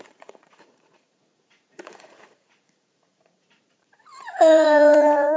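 A boy's long wail, sliding down in pitch and then held steady for about a second and a half near the end. Before it, faint rustling of cardboard packaging being handled.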